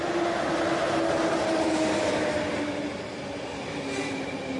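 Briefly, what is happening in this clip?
EuroCity passenger train, an electric locomotive and coaches, rolling into the station on a far track.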